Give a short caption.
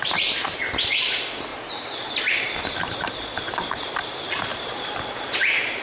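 Rainforest sounds: a steady high insect tone and scattered bird calls, over many sharp clicks and short rasping scrapes from a female riflebird probing and tearing at tree bark as she feeds.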